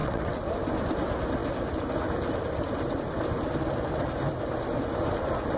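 Steam-powered sawmill running: the steam engine and belt drive keep the circular saw blade spinning at speed, a steady, fast mechanical clatter with no log yet in the cut.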